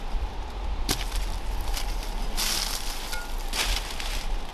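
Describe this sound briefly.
English ivy being stripped from a tree trunk: leaves rustling and vines crackling in irregular bursts, with a steady low rumble underneath.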